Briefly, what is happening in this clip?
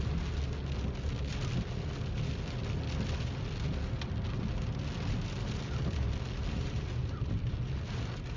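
Rain pattering on a car's roof and windshield, heard from inside the cabin, over a steady low rumble of the engine and tyres on the wet road.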